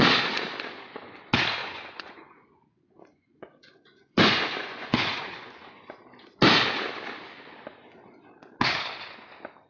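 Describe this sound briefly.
Consumer aerial fireworks going off.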